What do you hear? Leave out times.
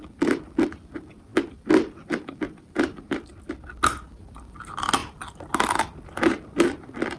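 Close-miked crunching of a block of dry chalk coated in paste being bitten and chewed.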